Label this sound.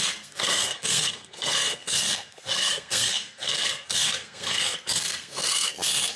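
hand saw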